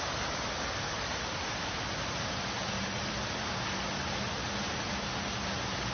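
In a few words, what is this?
hiss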